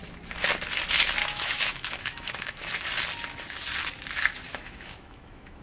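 Crinkling and crackling as a frosted silicone storage bag of frozen sous-vide chicken is handled and flexed in the hands. It starts about half a second in and stops about five seconds in.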